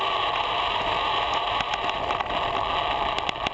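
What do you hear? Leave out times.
RC buggy heard from its own onboard camera: drivetrain and tyres running loudly over rough asphalt.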